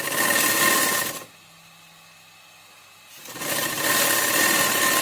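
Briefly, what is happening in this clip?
Industrial sewing machine stitching a seam in four runs.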